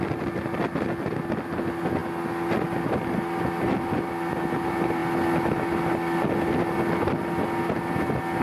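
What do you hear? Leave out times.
Outboard motor of a river tour boat running steadily at speed, a constant drone.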